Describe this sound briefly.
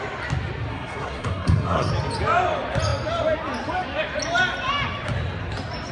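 Basketball being dribbled on a hardwood gym floor, a series of short bounces that echo in the hall, over the chatter of a crowd in the bleachers.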